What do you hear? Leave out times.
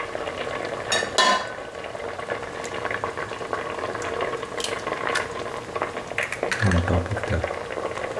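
Coconut milk stew bubbling at a steady boil in a steel pot. Several sharp clicks and taps are heard while eggs are cracked into it.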